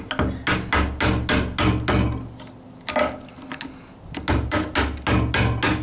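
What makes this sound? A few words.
saw and chisel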